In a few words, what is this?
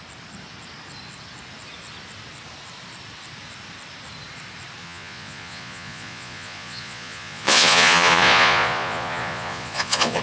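rifle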